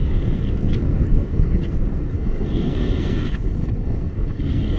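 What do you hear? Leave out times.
Airflow buffeting a hand-held camera's microphone in tandem paraglider flight: a loud, steady, low rumble that wavers without letting up.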